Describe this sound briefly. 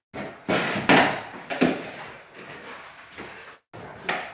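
MDF shelf and divider boards being fitted into the housing joints of a bookshelf carcass: a run of irregular wooden knocks, taps and short scrapes.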